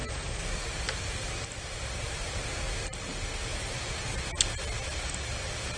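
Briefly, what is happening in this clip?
Steady background hiss of the recording, with several faint computer mouse clicks spread through it.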